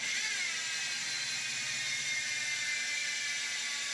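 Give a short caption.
Hunt TrailWide rear hub coasting: after a few clicks from the turning drivetrain.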